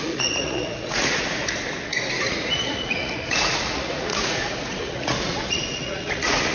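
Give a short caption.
Badminton rackets hitting a shuttlecock in doubles rallies: a string of sharp smacks at an irregular pace, echoing in a large gym. Short high squeaks from court shoes on the floor come between the hits, over a background murmur of voices.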